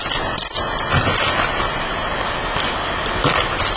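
A few light clicks and taps of trading cards being handled, scattered over a quiet background.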